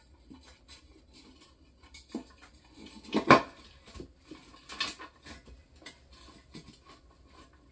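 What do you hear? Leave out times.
Scattered light metallic clinks and knocks from hand work at the bellhousing of a 4L60E automatic transmission.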